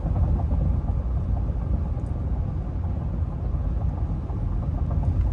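Steady low rumble of road and tyre noise heard inside the cab of a 2022 Ford F-150 with the 2.7 EcoBoost, cruising at 70 mph.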